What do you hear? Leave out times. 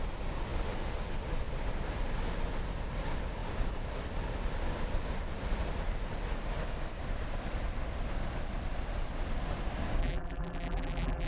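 Water pouring through open dam spillway gates into churning white water below: a loud, steady rush with no let-up.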